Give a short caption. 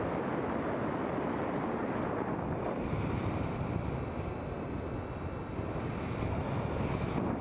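Onboard sound of a Skywalker 1900 electric FPV plane in flight: a steady rush of air over the camera mixed with the buzz of the electric motor and propeller.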